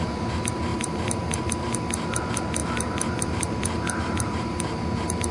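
An iPod's click wheel being scrolled, its clicker ticking rapidly, about six clicks a second. Each click marks one step through the menu list. The clicks start a little under half a second in and spread out near the end, over a steady faint tone and a low hum.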